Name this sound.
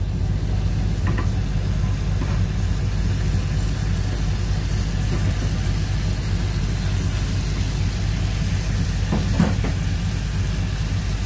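frying pan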